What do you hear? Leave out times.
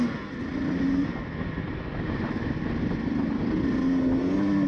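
Dirt bike engine revving up and dropping back again and again as the throttle is worked through the gears, over a steady rush of noise.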